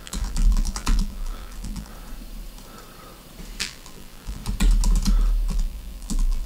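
Typing on a computer keyboard: scattered runs of key clicks, with a steady low hum underneath.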